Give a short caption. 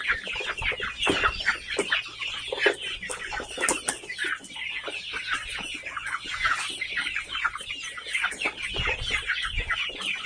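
A large flock of young native chickens clucking and peeping over one another without a break, the clamour of a hungry flock waiting to be fed.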